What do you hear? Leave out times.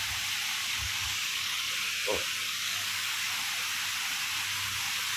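Steady hiss of running and spraying water from garden water features.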